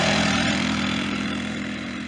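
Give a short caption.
A four-wheeler (ATV) engine running under changing throttle, its pitch rising and falling.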